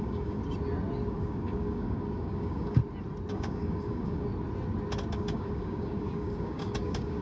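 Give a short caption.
Steady engine noise of a Boeing 737 MAX 8's CFM LEAP-1B turbofans at taxi thrust, heard inside the cabin from a window seat behind the wing, with a constant hum of two steady tones.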